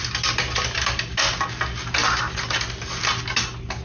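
Irregular small clicks and taps of a relay circuit board being pried off its plastic clips and handled against its metal bracket, with one sharper click about one and a half seconds in.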